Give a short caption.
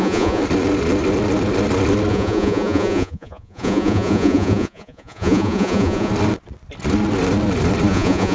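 Walk-behind lawn mower converted into a compost shredder, its small single-cylinder engine running steadily under load while shredding wet compost fed into the blade. The sound breaks off abruptly several times and resumes.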